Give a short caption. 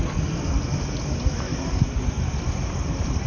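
Night insects chirping steadily in high, pulsing trills, over a low, steady rumble.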